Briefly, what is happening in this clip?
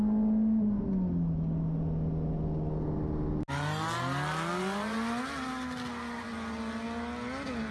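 Honda Civic EK's B-series race engine heard from inside the car.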